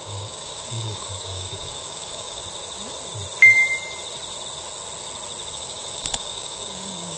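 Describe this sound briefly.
Outdoor evening ambience: a steady high-pitched insect chorus, with a few brief sharp calls.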